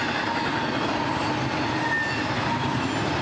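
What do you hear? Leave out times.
A GE ES44DC diesel locomotive's air horn sounds two long blasts, a short one and a final long one whose pitch drops as the locomotive passes: the long-long-short-long grade-crossing signal. The steady noise and clatter of double-stack intermodal cars rolling on the rails follows.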